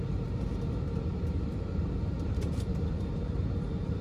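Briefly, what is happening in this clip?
Steady cabin rumble inside an Airbus A320-216 taxiing, with its CFM56 engines at low power, heard from a seat over the wing.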